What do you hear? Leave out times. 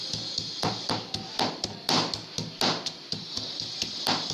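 Kitchen knife chopping raw shrimp on a plastic cutting board.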